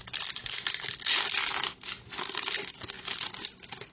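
Baseball card pack wrapper being torn open and crinkled by hand, a crackly rustle that peaks about one and a half seconds in and fades near the end.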